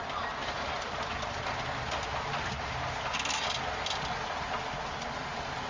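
1930 Ford Model A pickup's four-cylinder engine running noisily at low speed, heard from inside the cab; its carburetor has no air cleaner. A brief rattle of sharp clicks about three seconds in.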